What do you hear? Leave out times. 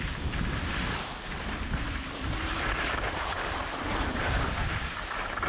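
Wind buffeting the microphone of a camera carried by a skier moving downhill, a heavy rumble.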